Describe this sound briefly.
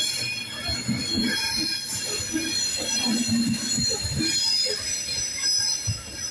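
Class 390 Pendolino electric train running past, its wheels squealing in several high, shifting tones over a low, uneven rumble of wheels on rail.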